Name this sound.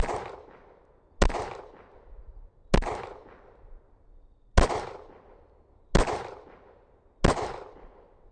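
pistol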